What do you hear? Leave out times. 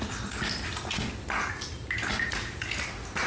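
Water splashing as cupped hands scoop water from a filled sink and throw it onto a lathered face, rinsing off shaving lather after the first pass.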